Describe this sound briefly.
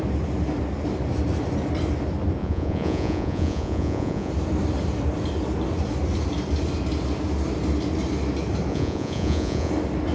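MTR M-Train electric metro car running at a steady speed through a tunnel, heard from inside the car: a continuous rumble of wheels on rail with a steady low hum.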